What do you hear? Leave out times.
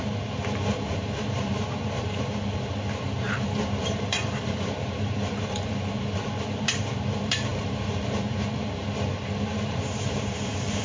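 A steady low mechanical hum throughout. Over it come a few short metallic clinks of a fork and spoon against a stainless steel pot while eating.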